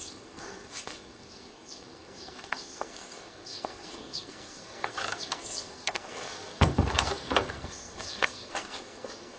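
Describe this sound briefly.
Small birds chirping, a steady scatter of short, high, downward-sliding chirps.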